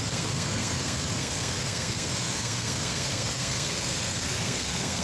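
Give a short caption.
Steady rain falling on a wet street and trees: an even hiss with no single sounds standing out.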